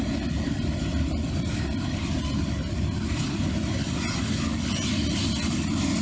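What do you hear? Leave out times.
Freight train cars, mostly covered hoppers, rolling past: a steady low rumble of steel wheels on rail. It is heard through a heavy wind-reduction filter that muffles and distorts it.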